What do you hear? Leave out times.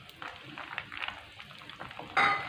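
Wooden spatula stirring roasted makhana (fox nuts) through hot gravy in a metal kadhai: soft wet scraping and small clicks against the pan.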